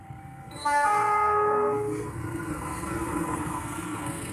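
Diesel locomotive horn hauling a passenger train, sounding a held chord that grows much louder about a second in and stops about two seconds in. The rumble and clatter of the train's wheels on the rails follows as the train passes over the crossing.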